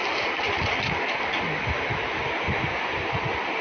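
Clear plastic wrapping crinkling and rustling as a packaged item is handled and unwrapped, with irregular soft low bumps and a few sharp clicks from the handling.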